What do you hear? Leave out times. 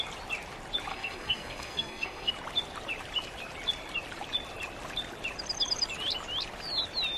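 Many songbirds chirping without a break, dense short chirps throughout.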